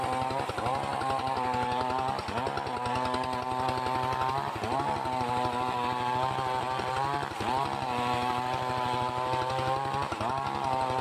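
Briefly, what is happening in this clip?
Engine of a homemade circular-saw rig running under load.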